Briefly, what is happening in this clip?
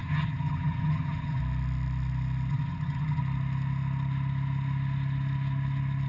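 Vehicle engine running steadily at cruising speed, heard from on board.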